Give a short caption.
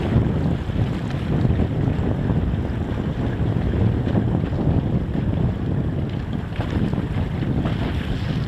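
Wind buffeting the microphone, a rough low rumble that rises and falls, with water splashing against the hull of a small boat.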